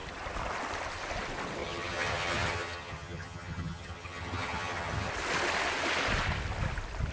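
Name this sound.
waves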